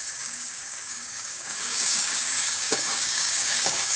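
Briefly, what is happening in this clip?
Sliced onions frying in hot mustard oil in a wok, stirred with a metal spatula.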